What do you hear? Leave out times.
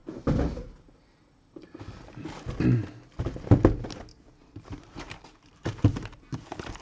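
Cardboard trading-card boxes being handled, shifted and set down on a table, giving an irregular string of knocks and thuds.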